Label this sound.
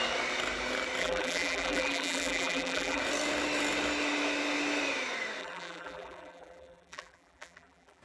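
hand mixer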